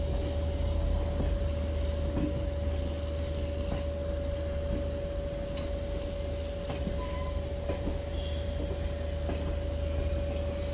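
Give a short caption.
Indian Railways passenger train running slowly on the approach to a station, heard from an open coach door: a steady rumble of wheels on track with a constant humming tone underneath.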